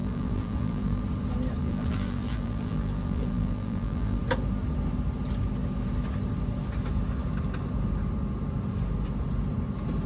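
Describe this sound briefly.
Renfe Class S120 high-speed train running, heard from inside the carriage: a steady low rumble with a faint steady hum over it. A few sharp clicks are scattered through it.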